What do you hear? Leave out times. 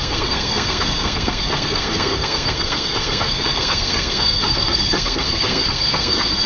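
1910 Swedish-built E2 steam locomotive running along the line, with a steady rumble of its wheels and running gear.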